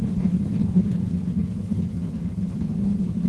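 Proton rocket's engines heard from afar during ascent, a steady low rumble with no change in pitch.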